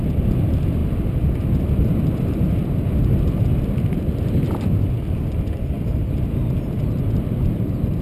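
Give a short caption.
Riding noise from a mountain bike on a gravel road, picked up by an action camera: a loud, steady rumble of wind on the microphone mixed with tyres rolling over gravel and the bike rattling. A few sharp clicks stand out.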